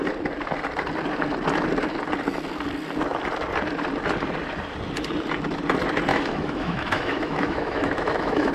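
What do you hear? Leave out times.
Mountain bike rolling over a rough dirt trail: steady tyre and drivetrain noise with frequent short knocks and rattles as the wheels hit bumps.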